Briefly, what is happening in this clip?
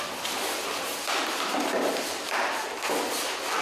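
Inflated purple latex 260 modelling balloon being handled and tied off: the latex rubbing against itself and the hands in a series of strokes.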